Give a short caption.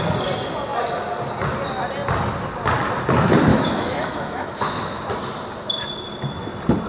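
Basketball game on a hardwood gym court: the ball bouncing repeatedly while voices call out, echoing in the large hall.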